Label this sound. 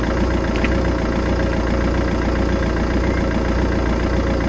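diesel engine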